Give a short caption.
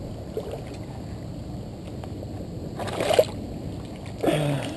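A hooked largemouth bass splashing at the surface as it is grabbed by hand from the water.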